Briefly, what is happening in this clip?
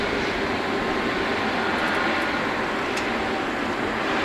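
Boeing 777 freighter's twin GE90 turbofans running at low thrust as the aircraft taxis and turns onto the runway.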